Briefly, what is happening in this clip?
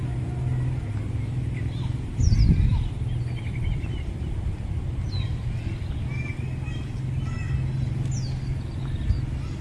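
Small birds chirping on and off, short high calls that drop in pitch, over a steady low hum.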